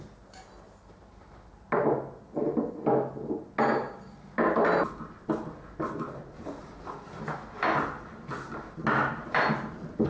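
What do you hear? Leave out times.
Metal cabinet hardware and hand tools clinking and knocking on wood, a string of irregular sharp clanks.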